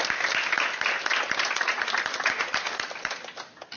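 Audience applauding, with one person's claps standing out at a steady pace of about four a second; the applause dies away near the end.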